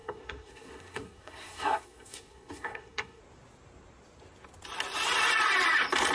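Light knocks and rubbing as a wooden lazy susan shelf is set in place, then a cordless drill drives a screw through the shelf's centre hole into the cabinet's bottom panel from about four and a half seconds in, its motor whine building and broken by a few loud sharp clicks near the end.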